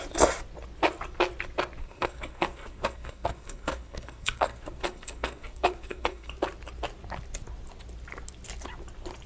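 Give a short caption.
A person chewing mouthfuls of malatang close to the microphone, with many small wet mouth clicks.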